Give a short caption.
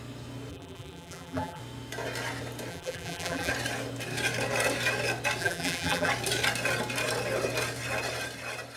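Wooden spoon knocking a few times against a nonstick saucepan as sugar is added.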